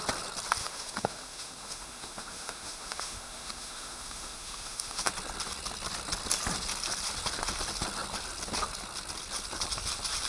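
Mountain bike descending a dirt forest singletrack: steady tyre and riding noise with a low rumble underneath, and scattered clicks and knocks as the bike rattles over bumps, the sharpest one right at the start.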